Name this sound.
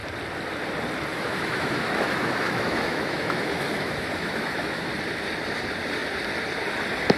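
ocean surf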